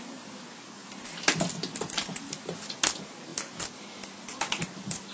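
A cat's claws and paws clicking and scrabbling on a hardwood floor as it plays. The rapid, irregular run of sharp taps starts about one and a half seconds in.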